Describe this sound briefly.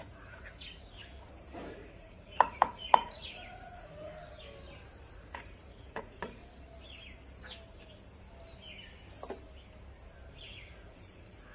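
Small bird pecking at its reflection in a motorcycle's rear-view mirror.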